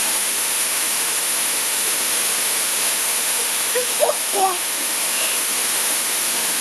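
Small waterfall pouring steadily onto rock, a constant rushing splash. A short vocal sound from a person breaks in briefly about four seconds in.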